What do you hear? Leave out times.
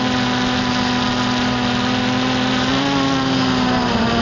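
Drone's electric motors and propellers heard from the drone's own onboard camera: a loud, steady hum whose pitch wavers briefly several times as the drone changes its flight.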